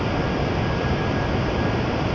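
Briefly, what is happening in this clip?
Steady ambient noise of a shinkansen station platform: an even rumble and hiss with a faint high steady tone, no train passing.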